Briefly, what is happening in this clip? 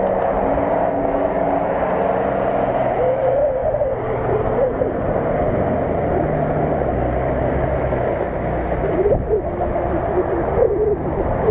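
Off-road vehicle engine running over rough ground, its revs rising and falling.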